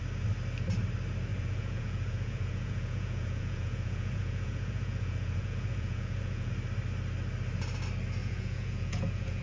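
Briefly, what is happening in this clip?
A running fan's steady low hum.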